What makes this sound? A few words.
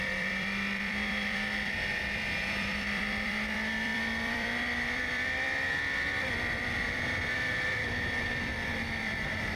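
motorcycle engine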